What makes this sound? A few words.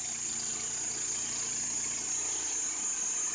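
sawmill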